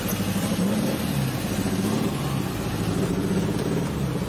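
Air-cooled flat-four engine of an old split-window Volkswagen bus being revved with the accelerator pedal, its pitch rising and falling a couple of times.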